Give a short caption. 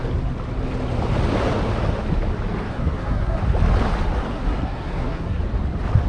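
Wind blowing over the microphone outdoors, swelling and easing in gusts.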